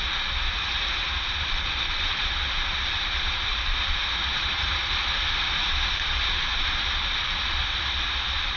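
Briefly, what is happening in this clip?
Steady rush of wind over an action camera's microphone, with tyre noise, as a mountain bike descends a paved road at speed. The rush grows gradually louder as the speed builds.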